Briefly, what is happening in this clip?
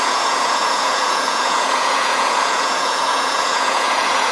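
Electric heat gun blowing hot air steadily to shrink heat-shrink tubing over a soldered wire splice.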